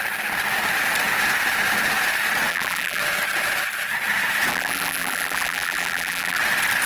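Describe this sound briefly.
Steady tyre and wind noise with light rattling from a road bike riding up a rough lane, picked up by the bike-mounted camera.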